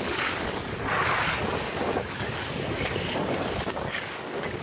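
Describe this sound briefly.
Wind rushing over the microphone mixed with the hiss and scrape of skis sliding over snow on a downhill run, rising and falling in swells.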